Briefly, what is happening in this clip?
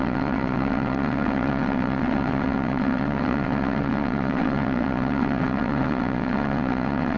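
John Deere 7230R tractor's six-cylinder diesel running steadily, heard from inside the cab.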